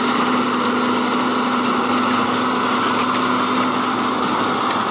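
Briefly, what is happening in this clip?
Agcostar 8360 tractor's Cummins 14-litre diesel engine running steadily under load while pulling a 42-foot Salford vertical tillage tool through the field.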